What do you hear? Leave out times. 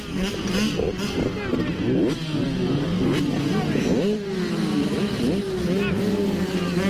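Off-road motocross bike engines revving hard at a race start, the onboard bike's engine loudest, its pitch climbing and dropping again and again with throttle and gear changes, other bikes running close by.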